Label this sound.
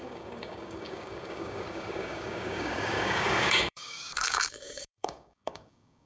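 drinking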